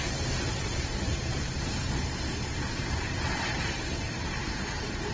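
Freight train passing close by: BNSF locomotives go past, then covered hopper cars roll by, giving a steady rolling rumble of wheels on rails.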